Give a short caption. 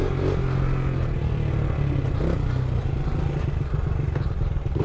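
Small dirt bike engine running as it is ridden through a wheelie.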